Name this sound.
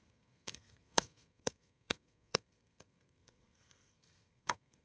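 rolling pin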